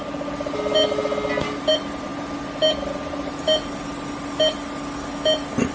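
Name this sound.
patient monitor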